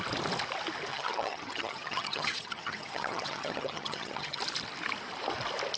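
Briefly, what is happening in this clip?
Water splashing and lapping against a kayak's hull as it is paddled, with many small irregular splashes.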